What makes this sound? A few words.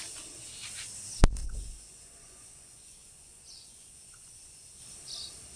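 carbon arc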